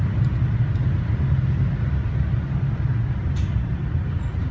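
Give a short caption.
Steady low rumble of background street traffic.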